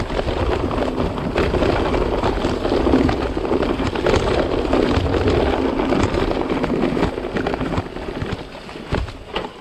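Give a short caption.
Mountain bike riding down a trail covered in dry leaves: the tyres crunch and crackle through the leaf litter, and the bike rattles over roots and stones with many small knocks.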